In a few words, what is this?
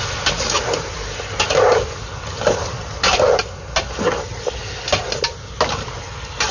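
frying pan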